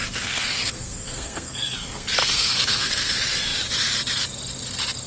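Aerosol can of engine degreaser spraying onto a chainsaw in three hissing bursts with short pauses between them.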